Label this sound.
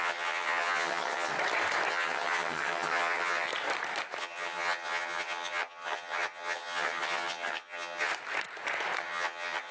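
applause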